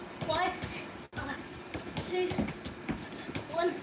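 Soft, repeated taps of a football being touched with the feet on artificial turf, with faint voices in the background.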